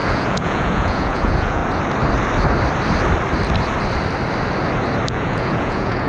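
Whitewater rapids rushing loudly and steadily around a kayak, heard up close from the boat, with two sharp clicks, one near the start and one about five seconds in.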